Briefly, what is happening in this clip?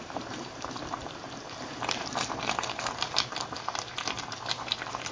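Pot of chicken curry boiling, a steady crackle of bubbles bursting in the sauce.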